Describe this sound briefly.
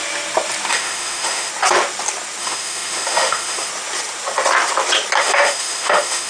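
Hands handling and opening a cardboard box: irregular scrapes, taps and rustles of cardboard.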